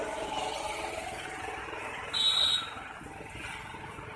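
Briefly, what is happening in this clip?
Street ambience: road traffic passing, swelling and fading.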